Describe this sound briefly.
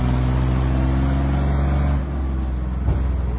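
Farmtrac tractor's diesel engine running steadily while pulling a heavily loaded sugarcane trailer, growing gradually quieter as it moves past.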